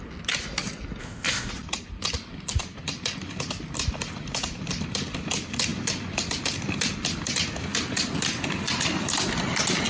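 Roller-ski poles' hard tips clicking on asphalt as a group of skate roller skiers passes. The clicks are sparse at first, then come thick and louder in the last few seconds over a low rolling hum of the wheels.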